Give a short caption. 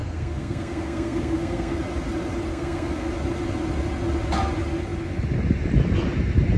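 Vehicle running with a steady hum over a low rumble.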